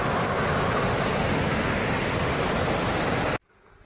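Jungle stream rushing over rocks in white water, a steady, even rush that cuts off abruptly about three and a half seconds in.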